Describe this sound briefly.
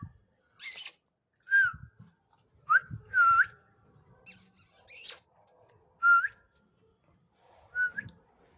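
A dog whining in short, high-pitched, hooked whines that dip and rise again, about eight of them at irregular intervals, while begging for food. A few sharp clicks come in between.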